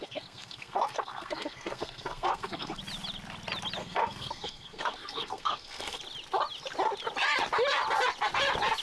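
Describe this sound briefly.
A flock of free-range chickens clucking and calling as they are fed, with many short clicks throughout.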